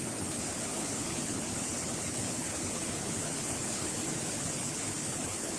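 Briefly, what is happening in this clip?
Steady rushing of a waterfall and the river below it, an even hiss.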